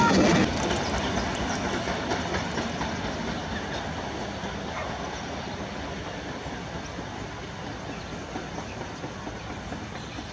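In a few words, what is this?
train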